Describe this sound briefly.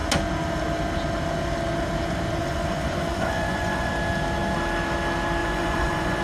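HP Color LaserJet Pro MFP M181fw laser printer running its mechanism while it initializes after a settings restore.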